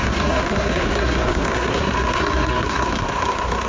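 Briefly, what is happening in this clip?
Yamaha SX420KSH marine turbo-diesel engine running steadily, heard up close in the open engine bay.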